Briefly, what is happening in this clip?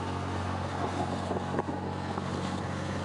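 Boat engine running at a steady hum.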